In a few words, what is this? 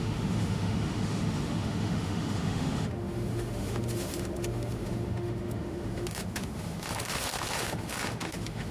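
plastic packaging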